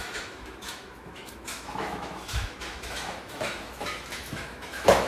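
Young rose-ringed parakeet's claws tapping lightly on a tiled floor as it walks, with a loud sharp clatter about five seconds in as it grabs onto its wire cage.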